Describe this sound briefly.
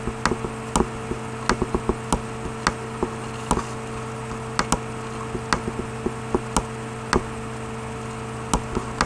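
Computer mouse button clicking.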